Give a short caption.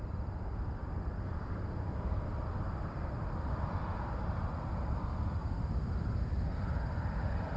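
Jet noise from a Boeing 737-300's twin CFM56-3 turbofan engines at climb power just after takeoff, a loud, steady low rumble as the airliner climbs away.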